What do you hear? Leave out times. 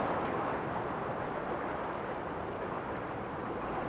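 Wind buffeting the microphone over breaking waves.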